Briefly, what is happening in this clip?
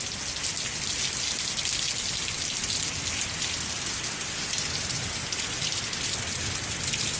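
Steady rain falling on concrete: an even hiss made of many small drop hits.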